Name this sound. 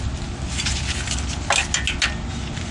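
hand tools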